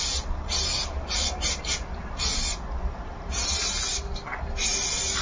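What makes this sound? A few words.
spray paint can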